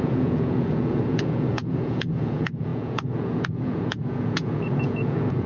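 Toyota GR Yaris's turbocharged 1.6-litre three-cylinder pulling at high speed, heard inside the cabin as a steady drone with tyre and wind noise. A run of about eight sharp ticks comes twice a second through the middle, and three short high beeps sound near the end.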